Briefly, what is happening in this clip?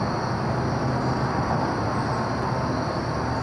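Steady outdoor background: a low, even rumble like distant traffic under a thin, steady high drone.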